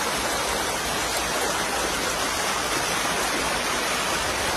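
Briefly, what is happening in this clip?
Floodwater flowing fast down a street, a steady loud rushing of running water.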